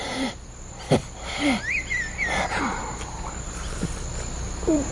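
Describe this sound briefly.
Outdoor nature ambience.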